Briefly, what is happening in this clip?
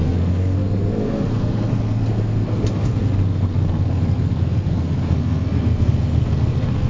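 Mini John Cooper Works' supercharged four-cylinder engine heard from inside the cabin while driving, a steady drone mixed with road and tyre noise.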